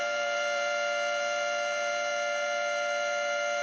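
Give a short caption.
Federal Signal civil defense siren sounding a steady tone at full pitch during a test, two close notes held together, neither rising nor falling.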